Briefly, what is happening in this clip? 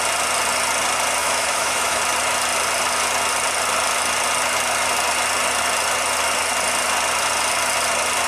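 A steady, unchanging machine-like hum and hiss, with several fixed tones in it, like a motor running.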